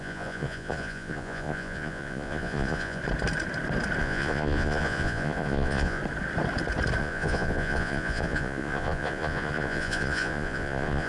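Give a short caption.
Mountain bike rattling and clattering over a rough, rooty forest singletrack at speed, with frequent irregular knocks from bumps and a steady high whine throughout.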